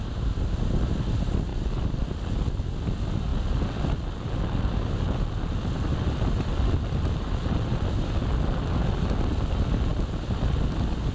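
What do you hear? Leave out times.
Steady, loud wind noise buffeting the microphone of a camera on a moving motorcycle, with the rush of the ride under it.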